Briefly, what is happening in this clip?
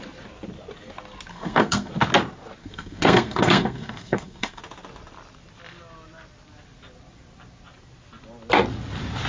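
Sharp metallic clicks and knocks of a steel military ammunition can's lid latch being handled.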